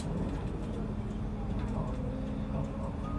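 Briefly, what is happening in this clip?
Inside a route bus as it drives: the engine and road rumble run steadily under a constant low hum.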